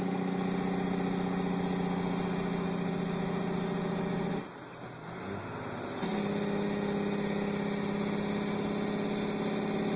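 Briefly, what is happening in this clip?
Heavy truck's diesel engine on the Jake brake (engine compression brake) going downhill, heard from inside the cab.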